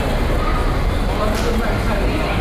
建國假日花市, Taipei City - Walking through the Flower Market
Flower Market, In the Viaduct below, Traffic noise
Taipei City, Taiwan, 27 June, 17:54